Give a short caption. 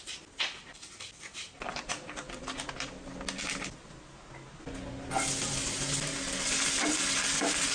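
Knife chopping on a wooden cutting board.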